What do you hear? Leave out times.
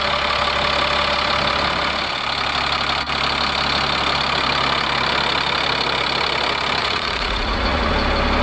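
Freightliner FL60's Caterpillar diesel engine idling steadily. Its tone shifts abruptly a few times.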